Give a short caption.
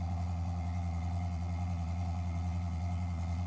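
Jeep rock crawler's engine pulling steadily at low revs while crawling up a rock slab.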